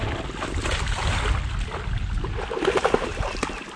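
A hooked bowfin (mudfish) splashing in the water as it is played to the side of the boat, with wind rumbling on the microphone.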